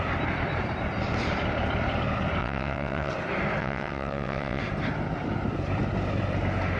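Mercedes-Benz Unimog truck's engine running steadily as the truck pulls slowly away.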